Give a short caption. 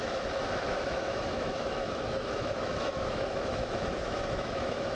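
Steel ball-bearing wheels of a gravity-racing cart rolling fast on asphalt: a loud, steady rolling noise with a constant hum in it.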